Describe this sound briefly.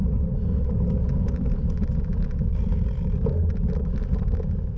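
Wind rushing over a bike-mounted camera's microphone as a cyclocross bike is ridden at race pace, with scattered clicks and knocks from the bike rattling over rough ground.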